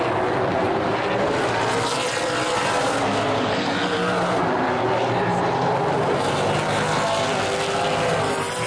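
Super late model stock cars' V8 engines racing around a short oval track: several engines at once, their pitches rising and falling as they accelerate and pass.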